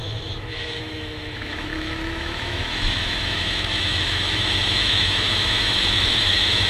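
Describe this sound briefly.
Honda TRX400EX quad's single-cylinder four-stroke engine running under way, with wind rush on a helmet-mounted camera and tyre rumble on gravel.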